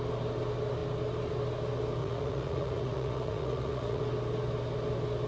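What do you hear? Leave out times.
Steady mechanical hum: a low drone with a higher steady tone above it, unchanging in level.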